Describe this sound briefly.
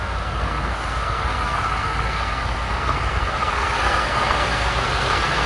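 CSX freight train rolling past slowly with a MARC bilevel coach in its consist: a steady rumble of wheels on rail, growing slightly louder, with a faint wavering high whine over it.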